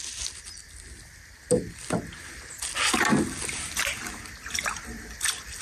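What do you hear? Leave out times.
Small waves slapping and sloshing against the hull of a small boat: a handful of separate slaps.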